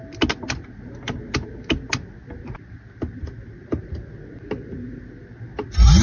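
A series of sharp clicks from a car's touchscreen and centre-console buttons and drive-mode roller being pressed, with a short beep soon after the start. Near the end comes a brief, loud sound with a falling pitch.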